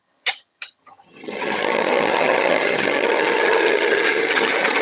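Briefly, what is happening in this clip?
Fleischmann 'Anna' model works locomotive running on model railway track, its small electric motor whirring with the rattle of its wheels.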